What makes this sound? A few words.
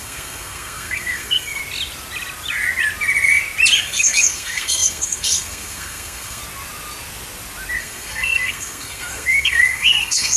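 bird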